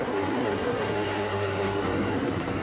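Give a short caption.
Amtrak passenger coaches rolling past at close range: a steady rumble of steel wheels on rail with scattered clicks over the rail joints.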